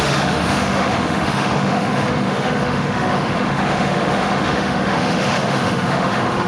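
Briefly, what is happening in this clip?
Grass chopper driven by a small 6.5 hp petrol engine, running steadily at working speed as elephant grass stalks are fed into its blades.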